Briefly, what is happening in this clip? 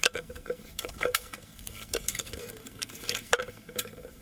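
Plastic jar and small foil packet being handled.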